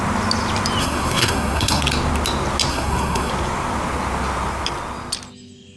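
Metal pick scraping and picking flaking teal paint out of ornate brass drawer pulls, with scattered sharp ticks and scratches of metal on metal. The scraping cuts off suddenly about five seconds in.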